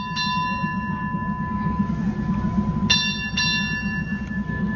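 A bell struck twice in quick succession, then twice more about three seconds later, each stroke ringing on. A steady low hum runs underneath.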